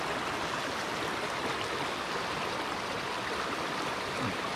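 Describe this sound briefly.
A small rocky mountain stream rushing over stones and a little cascade: a steady, even rush of water.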